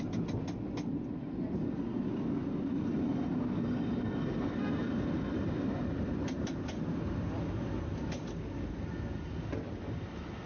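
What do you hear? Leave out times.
San Francisco cable car under way.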